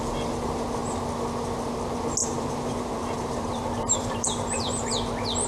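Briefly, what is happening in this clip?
Small songbirds calling: scattered short, high chirps and quick trilled runs of notes.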